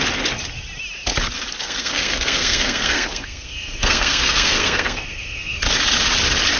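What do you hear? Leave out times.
Full-suspension mountain bike descending a dirt trail at speed.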